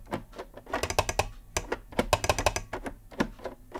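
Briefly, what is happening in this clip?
A steel-and-bakelite telegraph straight key being keyed by hand in Morse code: sharp clicks in quick, irregular groups with short pauses between them as the lever's contacts close and open.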